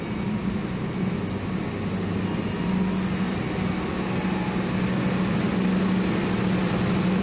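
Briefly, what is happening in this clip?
Ambarawa Ekspres passenger train rolling slowly through the station, its rumble and a steady low hum growing louder as the cars move past.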